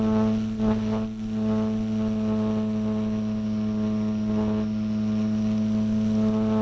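Electric motor and propeller of an E-flite Apprentice RC plane droning at a steady pitch in flight, heard close up from on board, with a few short rushes of wind noise.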